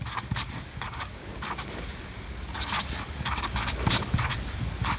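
Felt-tip sketch pen writing numbers on paper: faint, short scratching strokes in several small bursts.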